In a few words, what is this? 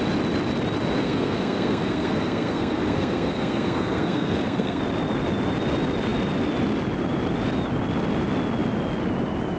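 car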